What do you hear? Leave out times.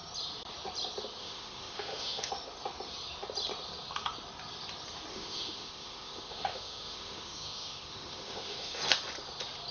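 Scattered metallic clicks and clinks from a rear brake caliper carrier and its slide pin being handled and refitted.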